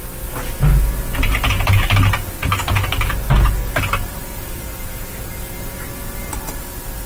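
Computer keyboard typing: a quick run of keystrokes lasting about three seconds as a password is entered, with the loudest key press a little under three and a half seconds in.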